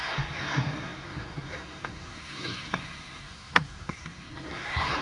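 Handling sounds from a T-handle hex wrench on the metal fittings of a CNC router's rotary axis: scattered light clicks and scrapes, with one sharp click about three and a half seconds in.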